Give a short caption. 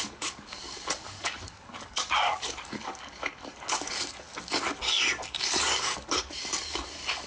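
Close-up eating sounds: wet chewing, frequent lip smacks and clicks, and a few short sucking slurps as braised bullfrog meat is eaten by hand.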